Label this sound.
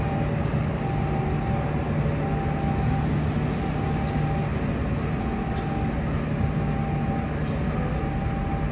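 locomotive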